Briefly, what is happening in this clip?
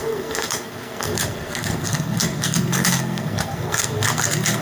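MF3RS stickerless 3x3 speed cube being turned rapidly in a speedsolve.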